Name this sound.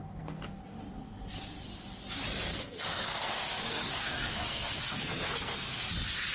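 air gun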